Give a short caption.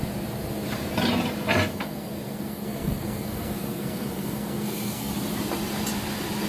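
A steady low machine hum, with a few knocks, clinks and rubbing sounds of metal parts and tools being handled on a workbench.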